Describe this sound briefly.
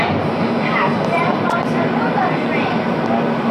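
Steady running noise inside a moving light rail car, an even rumble with a held low hum, under faint background voices.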